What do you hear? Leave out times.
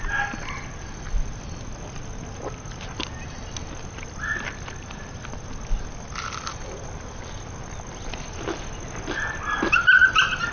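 A dog giving a few short yips.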